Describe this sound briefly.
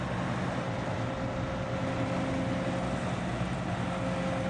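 John Deere 9880i STS combine harvester's diesel engine running steadily at an even, unchanging speed.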